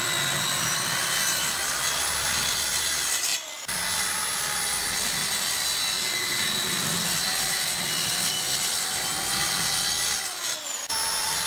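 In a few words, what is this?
circular saw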